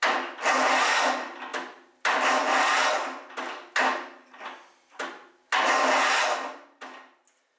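Lawn tractor's electric starter, run off a jump starter, engaging four times in a row without turning the Tecumseh engine over. Each try is a burst of a second or two that starts abruptly and fades. This is the sign of too much compression, which the owner puts down to a compression release that isn't working.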